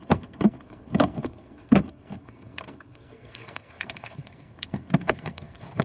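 Irregular hard-plastic knocks and clatter as the unbolted plastic heater box cover is worked loose and pried apart, the loudest knocks in the first two seconds and again about five seconds in.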